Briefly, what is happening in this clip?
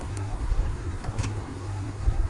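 Computer mouse clicking: about a dozen sharp, irregularly spaced clicks while CAD objects are being selected, over a steady low hum.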